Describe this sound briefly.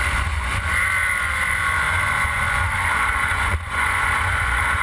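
Formula Vee race car's air-cooled Volkswagen flat-four engine running hard at racing speed, heard from the open cockpit with wind buffeting the microphone. The engine note rises and falls gradually as the car accelerates and slows through the corners.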